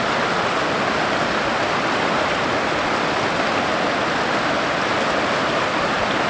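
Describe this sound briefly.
A boulder-strewn river rushing through rapids: a steady, even rush of white water.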